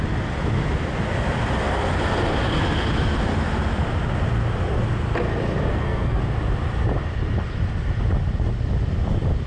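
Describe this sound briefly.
Wind buffeting the microphone over the steady low rumble of a vehicle driving along a street, with a couple of louder swells as other vehicles pass.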